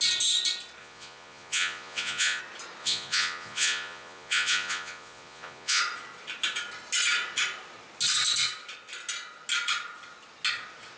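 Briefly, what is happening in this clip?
A spoke key turning the spoke nipples on a tensioned DT Swiss bicycle wheel during truing.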